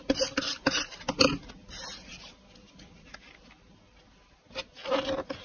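Paper and photos being handled and pressed down onto patterned paper on a tabletop: a run of small clicks and rubbing scrapes over the first couple of seconds, then quieter.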